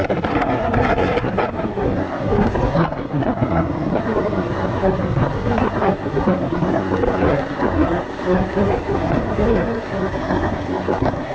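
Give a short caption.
Wind buffeting the microphone of a Yamaha Wild Star cruiser motorcycle riding at a steady road speed, with its V-twin engine running underneath. The sound stays loud and even throughout.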